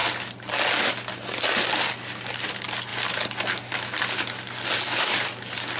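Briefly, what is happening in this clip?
Packaging being handled and unwrapped.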